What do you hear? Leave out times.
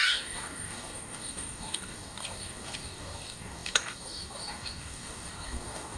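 Chickens clucking.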